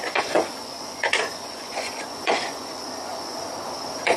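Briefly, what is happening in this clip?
Empty aluminium drink cans clinking and tapping against one another as they are pushed together into columns.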